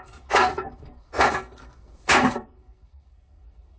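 Wooden dummy (muk yan jong) being struck by forearms and hands on its wooden arms: four solid wooden knocks, roughly one every 0.8 s, with a few lighter taps between them, all within the first two and a half seconds.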